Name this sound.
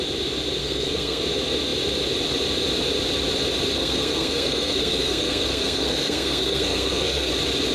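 wind noise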